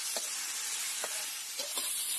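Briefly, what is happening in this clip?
Chopped wild mushroom sabzi frying in freshly added oil on a tawa.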